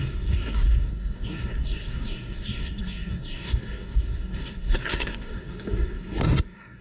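Birds chirping in repeated short, falling calls over outdoor background noise, with one short, loud knock near the end.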